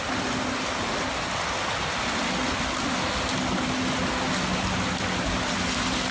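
Fast, churning river water rushing steadily, with a low steady hum underneath.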